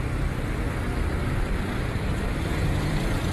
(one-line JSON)
{"title": "Jianzhong St., Miaoli City - the underpass", "date": "2013-10-08 09:37:00", "description": "Walking through the underpass, Traffic Noise, Zoom H4n+ Soundman OKM II", "latitude": "24.57", "longitude": "120.82", "altitude": "45", "timezone": "Asia/Taipei"}